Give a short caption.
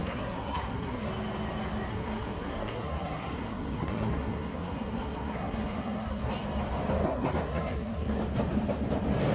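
Kawasaki Heavy Industries C151 metro train running along the line, heard from inside the passenger car.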